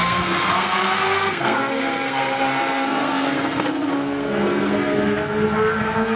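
Two drag-racing cars' engines at full throttle down the strip, pitch climbing through each gear and dropping sharply at the shifts, first about 1.5 seconds in.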